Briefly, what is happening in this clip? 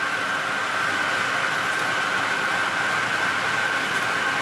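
POLYTEK CBL 1000 bag-making and welding machine running in production: a steady mechanical din with a constant high whine.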